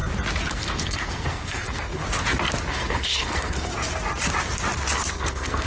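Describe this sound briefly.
Dogs panting faintly at close range, with scattered clicks and rustles.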